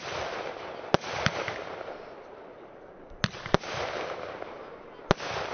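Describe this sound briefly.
Aerial firework shells going off in quick succession.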